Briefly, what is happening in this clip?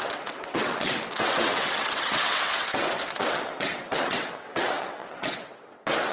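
Firework finale from consumer multi-shot cakes.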